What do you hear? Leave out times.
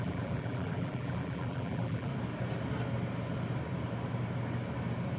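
Steady low roar of a gas burner under a large stockpot of simmering beef bone broth.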